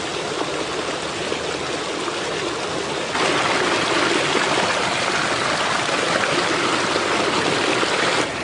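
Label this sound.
stream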